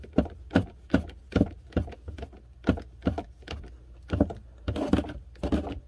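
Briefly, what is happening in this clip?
Plastic parts of an RV toilet's foot-pedal assembly clicking as the spring cartridge is fitted onto the pedal hub.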